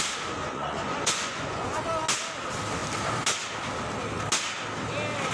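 A metal crowbar striking a wooden stall frame to break it apart: six sharp blows, about one a second.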